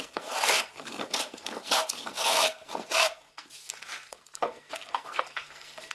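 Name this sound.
hand plane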